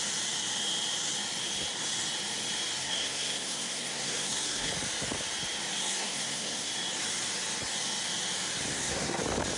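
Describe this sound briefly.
Water running from a sink tap, stopping and starting a few times.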